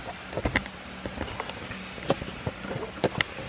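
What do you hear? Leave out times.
Handling noise of a camera being fitted onto a small tripod: scattered clicks and knocks.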